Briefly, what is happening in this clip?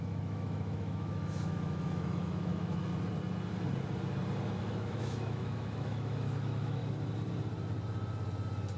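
Steady drone of the KiHa 189 diesel railcar's engines heard from inside the passenger cabin while the train runs at speed, with a faint whine that climbs slowly.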